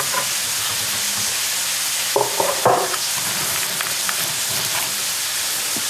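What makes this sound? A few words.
dry beans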